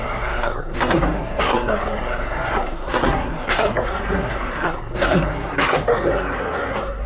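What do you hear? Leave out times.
Automatic vertical pouch packing machine for spice powder running: a steady motor hum with repeated sharp clacks of its mechanism, several per cycle, in an even rhythm.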